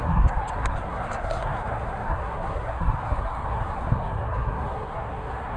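Footsteps through grass with a steady low rumble.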